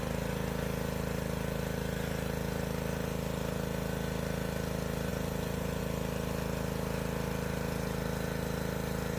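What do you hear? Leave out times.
Honda engine of a Ryobi gas pressure washer running steadily at high speed while the spray wand hisses.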